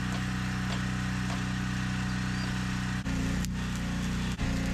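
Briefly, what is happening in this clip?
An old farm tractor engine running steadily.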